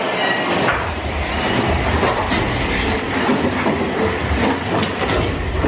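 Big Thunder Mountain Railroad mine-train roller coaster clattering and clacking as it climbs a lift hill in a tunnel, with a low rumble setting in about half a second in.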